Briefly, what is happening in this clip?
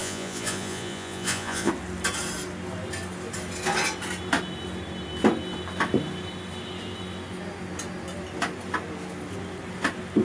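Metal spatula scraping and clacking irregularly on a hot iron dosa griddle, over a steady sizzle and a low steady hum.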